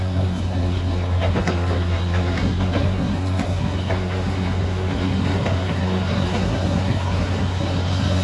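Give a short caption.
Old hydraulic excavator's diesel engine running steadily while it handles a big log with its grapple.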